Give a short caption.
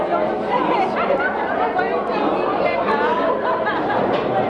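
Many people talking over one another: a steady, loud babble of overlapping voices in a large room.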